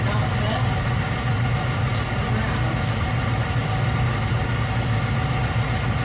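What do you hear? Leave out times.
Steady low machine hum, a constant drone with several even overtones and no change in level.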